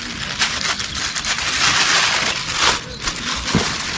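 Crinkling and rustling of a plastic bag being handled, with a couple of sharp clicks near the end.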